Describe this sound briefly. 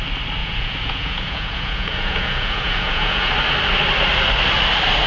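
City street traffic.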